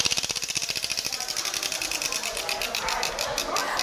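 Spinning prize wheel ticking as its pointer flicks over the pegs, a rapid run of clicks that slows steadily as the wheel winds down.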